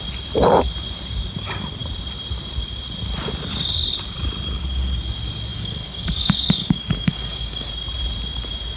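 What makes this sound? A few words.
cat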